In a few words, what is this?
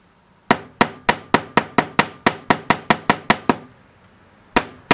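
hammer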